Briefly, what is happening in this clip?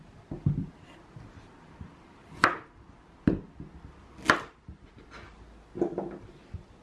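Kitchen knife slicing through zucchini on a wooden cutting board.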